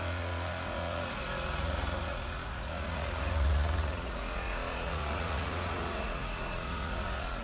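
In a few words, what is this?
massage gun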